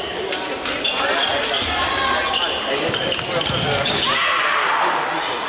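Reverberant sports-hall ambience: indistinct voices with scattered knocks, thuds and clicks throughout.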